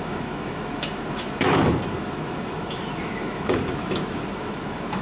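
Knocks and taps of hands and a screwdriver working at a wall-mounted pump relay controller: one loud knock about one and a half seconds in, with a few lighter clicks around it.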